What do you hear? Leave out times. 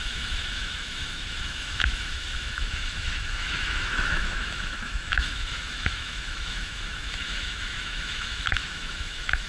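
Dog sled runners sliding over snow with a steady hiss, and a few sharp knocks from the wooden sled scattered through it.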